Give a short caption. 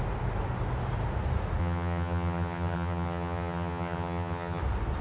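Steady outdoor background noise, mostly a low, even rumble.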